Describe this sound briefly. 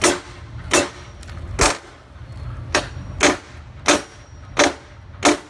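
A steel hammer striking a tempered, slumped mirror-glass sheet over and over, each blow a sharp ringing clack.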